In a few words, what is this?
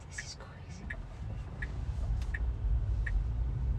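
car interior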